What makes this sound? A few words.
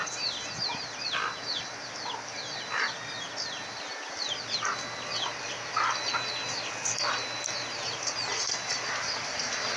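birds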